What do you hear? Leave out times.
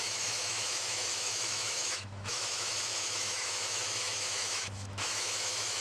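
Random orbital sander running against a segmented utile wood form, sanding its curved outside.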